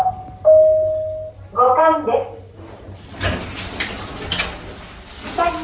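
Mitsubishi ACCEL elevator's arrival signal: a brief higher chime tone, then a longer lower one, followed by a short recorded voice announcement. The car doors then slide open, and another brief announcement starts near the end.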